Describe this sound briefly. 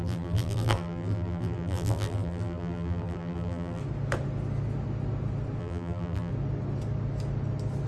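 Knife cutting through a whole Satsuma jidori chicken: soft slicing and pulling of skin and meat.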